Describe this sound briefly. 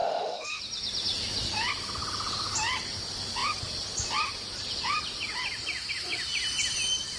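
Rainforest ambience: a steady high-pitched insect drone.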